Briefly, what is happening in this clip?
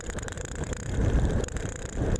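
A camera strapped to a road bike's seatpost rattling hard in its mount during a fast descent, with irregular knocks as the wheels hit bumps, over a steady rush of wind and tyre noise on rough asphalt.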